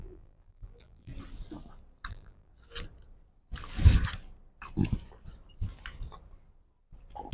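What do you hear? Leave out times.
Close-up chewing and mouth sounds of a person eating food by hand, in soft irregular smacks and crunches.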